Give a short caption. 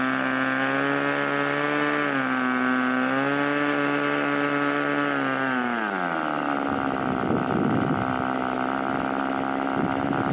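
Evolution .46 glow two-stroke engine on an RC airplane running on the ground, its pitch falling and rising with several throttle changes.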